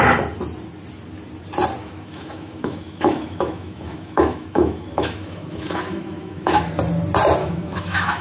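A steel spoon stirring a thick mix of gram flour and a little water in a steel pot, with irregular clinks and scrapes of the spoon against the pot's sides and bottom.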